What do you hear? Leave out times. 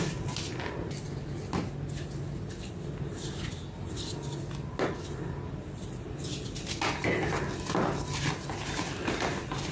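Reformed gym-chalk blocks filled with black paste crunching and crumbling as they are squeezed and broken apart by hand, an irregular run of dry crackles with a few sharper snaps as chunks break.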